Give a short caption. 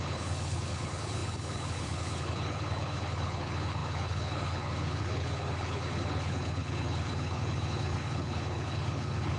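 Class 68 diesel locomotive's Caterpillar V16 engine and the train running, heard from inside the hauled coach as a steady low drone that grows slightly louder.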